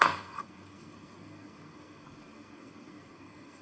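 A short, loud rush of noise about a quarter-second in, then a faint, steady low hum of room background noise, like a fan running.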